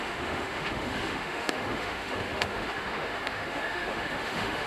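Wind rumbling on the microphone on the deck of a sailing catamaran under way, with the wash of water along the hulls. Two faint ticks come about a second and a half and two and a half seconds in.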